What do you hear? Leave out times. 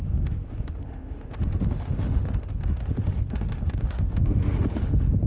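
Mountain bike ridden fast down a dirt singletrack: wind rumble on the microphone, tyre noise and the rattle and clatter of the bike over bumps.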